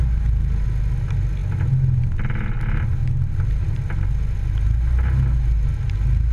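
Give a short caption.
Rally car driving fast on a gravel stage: engine running with gravel noise, heard from a camera outside the car with heavy wind rumble on the microphone.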